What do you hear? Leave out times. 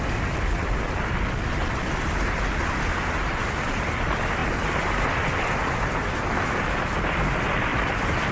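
Strong storm wind rushing and buffeting hard against the microphone in a blizzard, loud and continuous.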